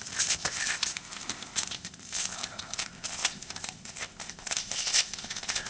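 Foil wrapper of a Panini Illusions trading card pack crinkling and tearing as it is pulled open by hand, in quick irregular crackles.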